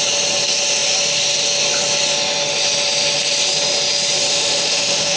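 Wet 1200-grit wet/dry sandpaper hissing steadily against an acrylic/resin pen blank spinning on a lathe at about 2000 RPM, over a faint steady hum from the running lathe. The blank is kept wet and cool so the plastic does not melt.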